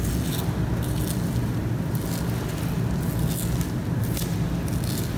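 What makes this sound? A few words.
knife cutting meat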